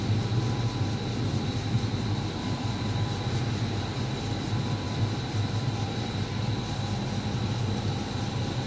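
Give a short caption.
Steady hum and low rumble of running industrial machinery, with a constant thin high whine over it.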